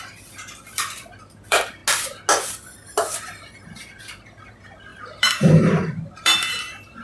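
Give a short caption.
A metal spatula scraping and tapping against a metal cake turntable while chocolate cream is spread and smoothed on a cake: scattered sharp clinks and knocks between stretches of soft scraping.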